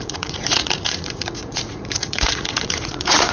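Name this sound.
foil wrapper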